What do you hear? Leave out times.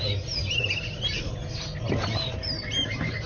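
Many caged songbirds chirping and tweeting, short high calls overlapping from several birds.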